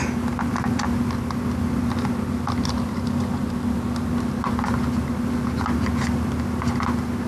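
Scattered light clicks and taps of fingers handling plastic toys, a toy figure and a clear plastic piece, the sharpest about four and a half seconds in. A faint steady hum runs underneath.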